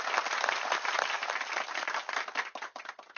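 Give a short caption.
Crowd applause.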